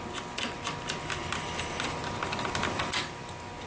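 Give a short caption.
Clicks and light taps of small laptop parts and tools being handled on an open MacBook Pro.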